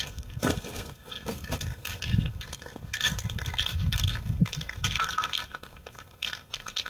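Crunching footsteps on gravel and clicks and clinks of a spray paint can being handled, in a run of short, irregular sounds.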